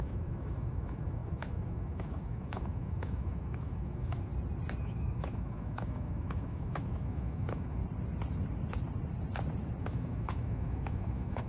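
Steady high-pitched insect chorus, with irregular sharp clicks and taps of footsteps on the trail.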